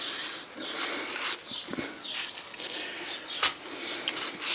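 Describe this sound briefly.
Paper towel wiping oil across a metal plancha plate in repeated swishing strokes, with a couple of sharp clicks between them.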